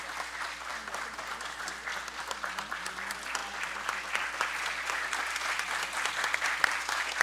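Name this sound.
applause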